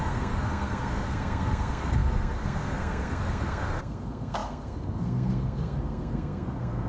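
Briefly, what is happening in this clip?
A car driving, with steady road and engine noise heard from inside the cabin.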